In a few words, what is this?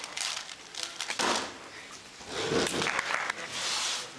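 Rubik's cube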